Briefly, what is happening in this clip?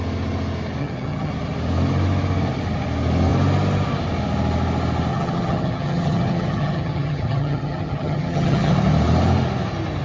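Straight-piped Rolls-Royce engine of a tracked armoured vehicle running under load as it drives off, revved up and down again and again.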